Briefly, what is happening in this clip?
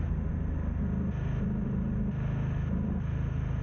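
BMW F900XR motorcycle's parallel-twin engine running under way.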